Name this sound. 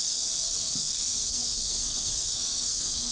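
cicada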